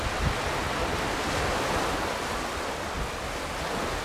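Steady rushing noise of surf and wind, with the low end of the wind buffeting the microphone.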